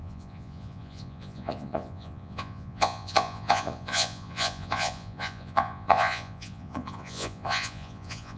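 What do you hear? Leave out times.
A wooden spoon scraping and tapping across a nonstick frying pan, gathering up the last rice and sauce.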